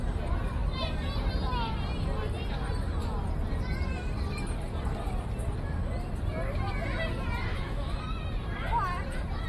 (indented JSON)
{
  "title": "Daan Forest Park, 大安區 - Children Playground",
  "date": "2015-06-26 21:37:00",
  "description": "Children Playground, in the park",
  "latitude": "25.03",
  "longitude": "121.54",
  "altitude": "16",
  "timezone": "Asia/Taipei"
}